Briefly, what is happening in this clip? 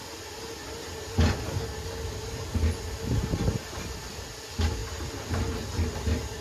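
Boardwalk tram train running: a steady hum over a low rumble.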